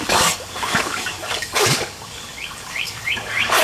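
A black Labrador retriever swimming in a pool, making three short noisy bursts of breath and water about a second and a half apart. In the second half a bird chirps quickly several times.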